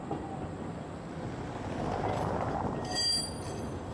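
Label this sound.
tram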